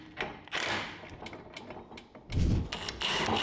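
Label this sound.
power tool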